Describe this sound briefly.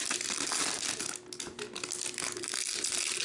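Foil trading-card packs being torn open and crinkled by hand, with cards handled, in repeated bouts of rustling broken by short pauses.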